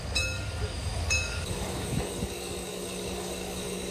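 Class 52 steam locomotive 52 8154-8 and its train: a low rumble with a short high tone repeating about once a second, then an abrupt change less than halfway through to a steadier hum and hiss from the locomotive.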